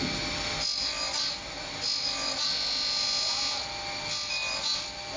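Circular cutter blade of a uPVC corner cleaning machine cutting into a clamped uPVC window profile: three rasping cuts, about a second or two each, over the steady whir of the running motor.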